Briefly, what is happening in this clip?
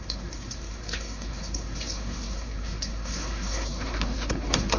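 Water running steadily with a rushing hiss, as from a tap or shower.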